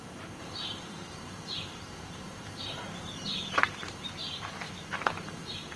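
A small bird repeating a short high call about once a second over quiet countryside background. In the middle, a busier run of chirps with two short, sharp, louder notes.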